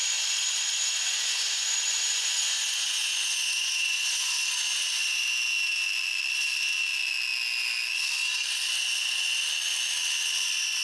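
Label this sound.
circular saw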